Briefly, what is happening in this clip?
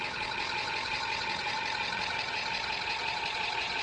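Toyota VVT-i engine idling with a fast, steady top-end knocking and rattle, heard close to the valve cover. It is a top-end noise that the mechanic puts down to poor maintenance.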